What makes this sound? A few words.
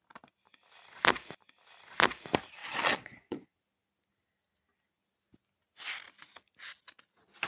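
crackling noise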